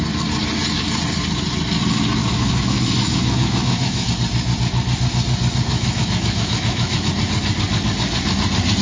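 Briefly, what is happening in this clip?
Twin ALCO diesel locomotives hauling a passenger train, their engine rumble growing louder as the train approaches.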